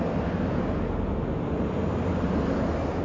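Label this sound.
road traffic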